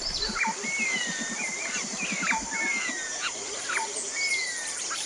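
Forest ambience: several birds calling with repeated falling whistles and sharp down-sweeping notes over a steady high hiss, with a fast low pulsing in the first half. It cuts in suddenly, and near the end a quick run of short repeated notes joins it.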